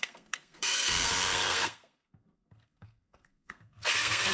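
Cordless drill driving in the case-plate screws on a two-stroke engine crankcase: two steady runs of about a second each, one about a second in and one near the end, with light clicks of the bit and screws between.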